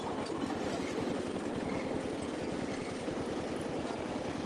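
White riding lawn mower's small engine running steadily with a fast, even putter as the mower drives along, its blades disengaged.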